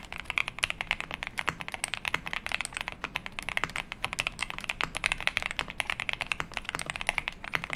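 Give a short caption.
Continuous typing on a Mr. Suit mechanical keyboard with lubed Marshmallow switches, a polycarbonate plate, full foam and GMK keycaps: a dense stream of key clacks.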